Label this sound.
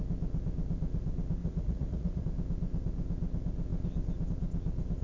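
hum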